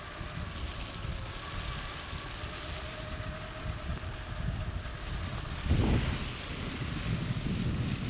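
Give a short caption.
Electric mountainboard riding over packed snow: its twin brushless motors and belt drive whine, the pitch drifting slowly with speed, over the rush of tyres on snow and wind on the microphone.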